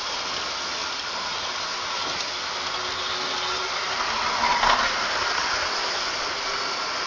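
H0-scale model train, a pair of F45 locomotives with a string of cars, running along the track over a steady hiss; the running noise swells to a peak about four and a half seconds in as it passes close, then fades.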